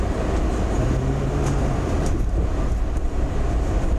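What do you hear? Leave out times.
Washington Metro train heard from inside the railcar: a steady low rumble.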